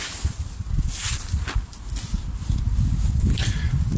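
Footsteps on grass and light rustling and clicks from handling the tent's fabric and guy line, over an uneven low rumble.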